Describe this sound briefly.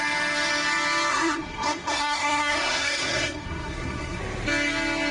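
Truck air horns held on long, several tones at once, as lorries drive past.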